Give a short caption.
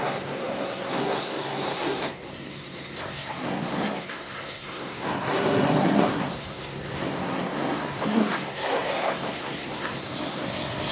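Pressure-wash wand spraying water onto a pickup truck's plastic bed liner and tailgate: a steady hiss and spatter that swells and dips as the spray moves, dropping off briefly a few times.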